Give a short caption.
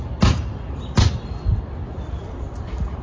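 A basketball being dribbled on concrete.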